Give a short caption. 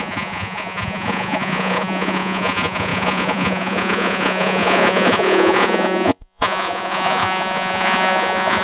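Quad-bike (ATV) engines running and revving on a climb, the pitch rising and falling with the throttle.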